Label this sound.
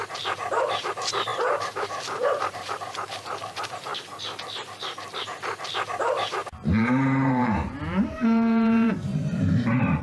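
dog, cow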